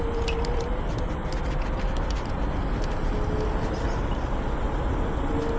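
Electric scooter riding noise: a steady rush of wind and tyre rumble on the path, with a thin high steady whine and a lower hum that drifts slightly in pitch, and a few small clicks from bumps.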